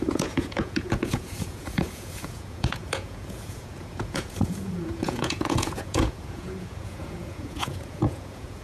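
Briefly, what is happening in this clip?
Spatula stirring and scraping a thick white dough-like mixture around a plastic bowl, in intermittent scraping bursts.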